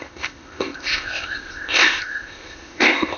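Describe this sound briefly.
Scissors snipping through bottle gourd vine stems.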